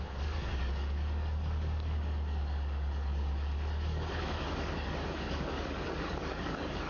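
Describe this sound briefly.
4x4 pickup truck's engine working hard in locked four-wheel drive while three of its four wheels spin on mud, straining to pull over 13,000 lb plus a trailer.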